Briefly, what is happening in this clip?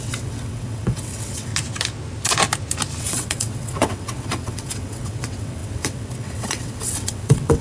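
Trading cards being handled: scattered short scrapes and light clicks as cards are flipped through and slid into a rigid plastic toploader.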